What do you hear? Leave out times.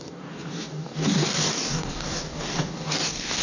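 Digging into forest soil to recover a metal-detector target.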